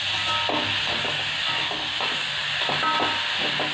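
Metal spatula stirring and scraping grated coconut and sugar around a metal pan on the heat, a run of light scrapes and taps with faint ringing from the pan, over a steady sizzling hiss.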